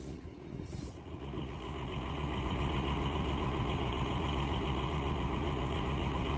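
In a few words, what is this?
train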